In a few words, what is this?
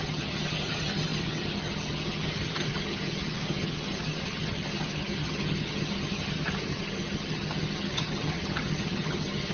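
paper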